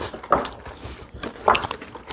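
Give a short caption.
People eating at a table: chewing and crunching, with chopsticks and spoons clicking irregularly against porcelain bowls.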